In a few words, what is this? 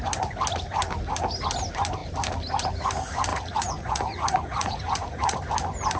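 skipping rope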